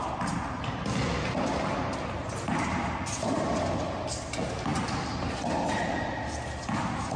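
Tennis balls being struck by rackets and bouncing on the court, a sharp pop about once a second, each echoing in a large indoor tennis hall.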